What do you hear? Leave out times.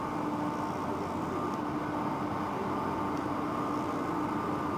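A passenger ferry's engines and shipboard machinery running steadily close by: a dense, even drone with a few steady hums in it.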